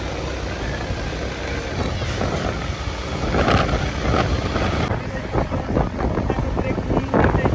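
Wind buffeting the microphone over a steady low rumble of a moving motorbike, with a brief sharp sound about three and a half seconds in.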